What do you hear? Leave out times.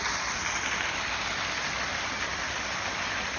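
Steady rush of falling water from a man-made garden water feature.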